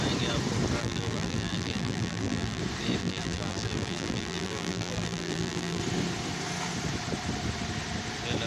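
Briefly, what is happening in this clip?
Steady engine and road noise of a small motor vehicle, heard from aboard as it drives along the street.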